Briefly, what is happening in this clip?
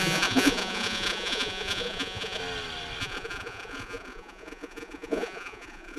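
Dirt bike engine revving up and down over and over as the throttle is worked and the gears change, with short knocks and rattles from the bike over rough ground.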